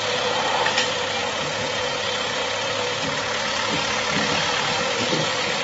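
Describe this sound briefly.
John Deere 2650 tractor's diesel engine running steadily as the tractor works its front-loader forks up to a log pile.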